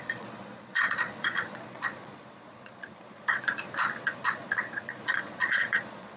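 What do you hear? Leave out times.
Plastic cup scraping and clattering on a granite countertop as an African grey parrot pushes and bites at it with its beak: irregular flurries of clicks and scrapes with short pauses between them.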